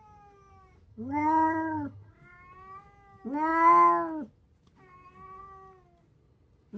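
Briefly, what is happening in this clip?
Agitated cat restrained in a mesh net, yowling over and over.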